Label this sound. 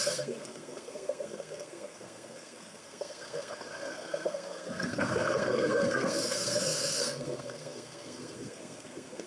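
scuba regulator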